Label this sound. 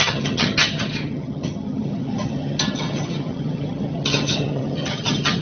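scraping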